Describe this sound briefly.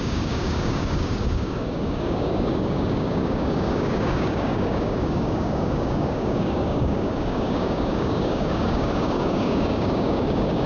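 Ocean surf breaking and washing up a sandy beach in a steady, loud rush, with wind buffeting the microphone.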